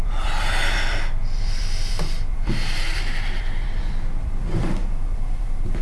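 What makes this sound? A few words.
gunshot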